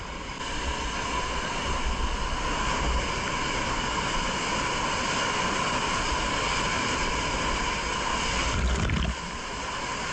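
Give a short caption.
Rushing whitewater and waves splashing over a kayak's bow, picked up close to the water.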